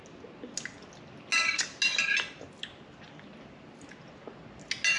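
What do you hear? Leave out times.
Metal spoon clinking and scraping against a duck egg shell and a plate: runs of quick, light clinks that come in four bursts.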